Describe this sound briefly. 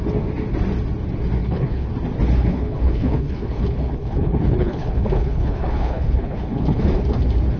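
Passenger train in motion, heard from inside the carriage: a steady, loud rumble of wheels running on the rails, with faint clacks.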